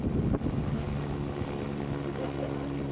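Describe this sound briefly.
Helicopter flying past close by.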